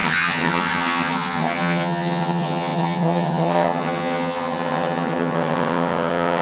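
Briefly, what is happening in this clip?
Lada VFTS rally car engine revving hard, its pitch rising and falling as the driver brakes, changes gear and accelerates, with tyre squeal as the car slides through tight corners.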